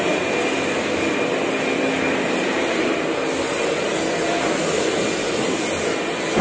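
Steady mechanical noise with a low hum and a faint high whine, with a brief knock near the end.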